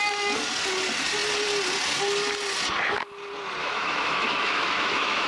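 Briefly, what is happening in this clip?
Motorized toy train running around a plastic track, a steady whirring and rattling from its motor and wheels.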